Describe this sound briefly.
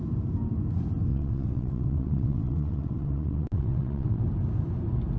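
Steady low rumble of a car driving at road speed, heard from inside the cabin: tyre and engine noise.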